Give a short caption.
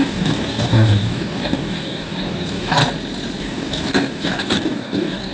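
Backhoe loader's diesel engine running steadily while the backhoe digs into a pile of earth, with occasional sharp knocks and clunks from the bucket and arm.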